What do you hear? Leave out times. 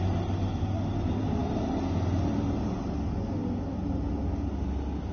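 Diesel truck engines running at low speed as the trucks move off and pass, a steady deep engine sound under road traffic.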